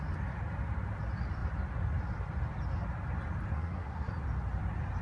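Wind buffeting a phone microphone outdoors: a steady, gusting low rumble, with faint short high chirps now and then.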